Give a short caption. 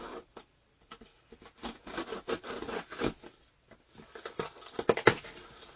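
A mail package being opened by hand: its packaging torn and crinkled in irregular rustling stretches, with a few sharp snaps along the way.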